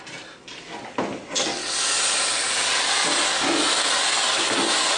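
Aerosol can of whipped cream spraying onto a paper plate: a steady, continuous hiss starting about one and a half seconds in, after a few short knocks.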